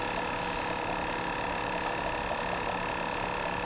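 Luminess Air airbrush makeup system running steadily: the small compressor's constant hum with a soft hiss of air from the airbrush as it sprays foundation.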